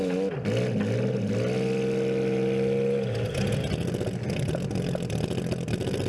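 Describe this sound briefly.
Demolition derby compact car's engine running loud and being revved up and down again and again as it drives, with a few short knocks and clatters along the way.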